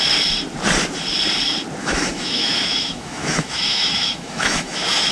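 Fly line being stripped in by hand through the rod guides on a streamer retrieve: a faint, squeaky hiss with each pull, five pulls at an even pace of about one a second.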